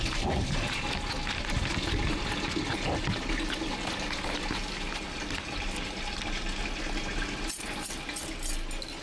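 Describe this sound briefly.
Liquid running steadily into a container, like a tap filling a bucket, with a few scattered knocks.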